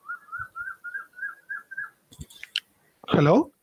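A quick run of about nine short, high whistled chirps, around five a second, lasting about two seconds, followed by a few faint clicks.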